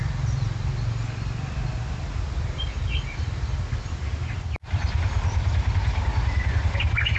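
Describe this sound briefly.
Outdoor birdsong.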